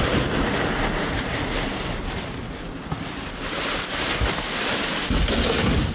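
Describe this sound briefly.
Plastic trash bags rustling and crinkling as gloved hands dig through them, with a couple of light knocks.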